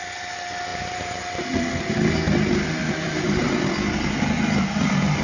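Homemade 12-volt electric chainsaw, a Bear Claw winch motor driving a salvaged Poulan bar and chain, running with a steady electric whine. About one and a half seconds in, the chain bites into a log: a rough, chattering cutting sound sets in and the motor's whine sags under the load.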